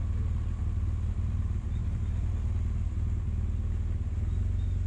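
BMW R1200 GS Adventure's boxer-twin engine running steadily at low revs while the motorcycle rolls slowly, a loud, even low rumble heard from the rider's seat.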